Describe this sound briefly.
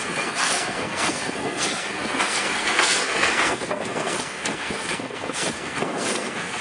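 1907 Baldwin 2-6-0 steam locomotive running under steam.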